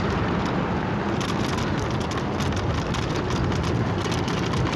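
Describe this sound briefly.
Road traffic heard from a moving bicycle.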